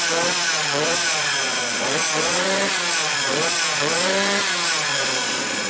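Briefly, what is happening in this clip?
Vintage Sachs Dolmar 153 100cc two-stroke chainsaw engine running steadily.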